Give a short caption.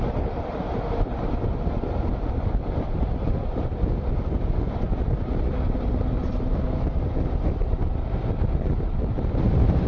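Steady rush of wind buffeting the microphone of a camera on a motorcycle cruising at highway speed, mixed with the bike's running and road noise.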